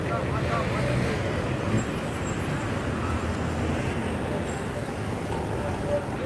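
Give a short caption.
Busy city street traffic.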